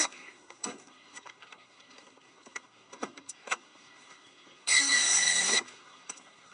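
Chicago Pneumatic 1/4-inch air drill running in two short bursts of under a second each, a steady high whine that drops slightly as it spools down, drilling #40 holes through .016 aluminum wing skin. Light clicks and taps come between the bursts.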